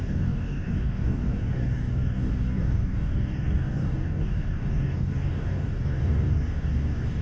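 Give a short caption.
Daewoo BH117H bus's diesel engine heard from inside the cabin, pulling under acceleration.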